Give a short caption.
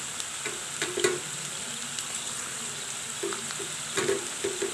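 Flaked fish, grated coconut and sautéed onion sizzling in an oiled metal kadai while a perforated metal spatula stirs and scrapes the pan.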